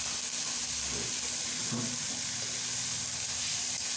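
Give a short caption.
Whole prawns and sliced onions sizzling in hot oil in a pan, a steady frying hiss with a few faint clicks.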